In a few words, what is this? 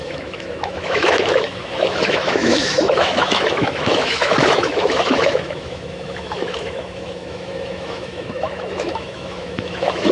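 water splashing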